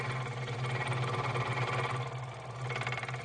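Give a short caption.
Scroll saw running steadily, its reciprocating blade cutting through a workpiece as it is fed by hand.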